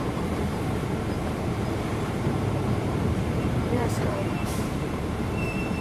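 Cummins ISL9 inline-six diesel engine of a NABI 40-foot transit bus idling, heard from inside the cabin as a steady low rumble.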